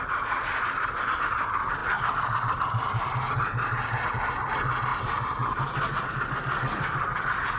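Tractor-driven bale wrapper running, its arm turning and stretching film around a round hay bale, with a steady mechanical whirr over a tractor engine running underneath.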